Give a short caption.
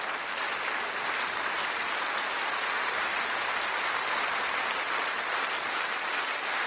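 A large concert-hall audience applauding steadily, a dense, even clapping that does not let up.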